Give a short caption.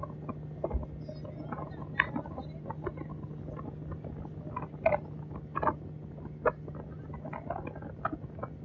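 Boat engine humming steadily at one low pitch, with irregular short sharp sounds scattered over it.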